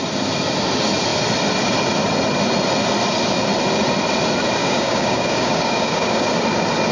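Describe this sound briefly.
Boeing 737 MAX 8's CFM LEAP-1B turbofan engines running at taxi power close by: a steady jet whine over a broad rush of engine noise.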